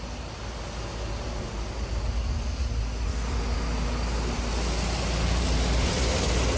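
Diesel engine of an intercity coach bus pulling round a hairpin bend, growing steadily louder as the bus approaches and passes close by, with its engine note rising slightly in the second half.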